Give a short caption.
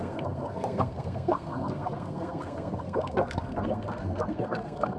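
Underwater sound picked up by a diving camera.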